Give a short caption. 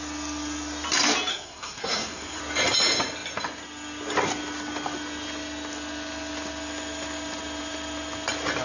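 Steady hum of a WIROP 300S hydraulic wire rope swaging press running. Metal clinks and knocks come now and then as galvanized steel wire rope slings and shackles are handled against it.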